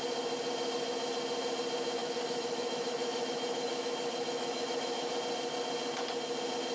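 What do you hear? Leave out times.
Craftsman wood lathe running at a steady speed with a steady hum, spinning a small cherry workpiece.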